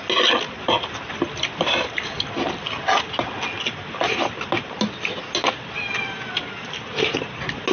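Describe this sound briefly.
Eating sounds at a table: spoons and bowls clinking, with irregular small clicks and knocks and a few longer, louder stretches of eating noise.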